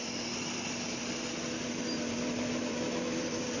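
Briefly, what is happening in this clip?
LDPE blown-film extrusion line running: a steady drone of its electric motors and blowers, with a constant hum and a high whine.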